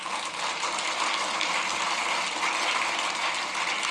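Audience applauding, a steady spread of clapping that starts suddenly.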